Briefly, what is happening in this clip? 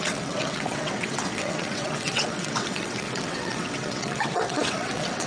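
Several four-week-old Labrador puppies lapping water from a stainless steel bowl: faint wet clicks of tongues in the water.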